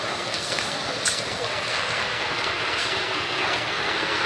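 Scania R580's V8 diesel engine running steadily with an even, pulsing low beat as the truck moves slowly.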